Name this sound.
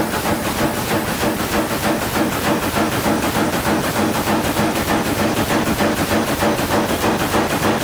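power hammer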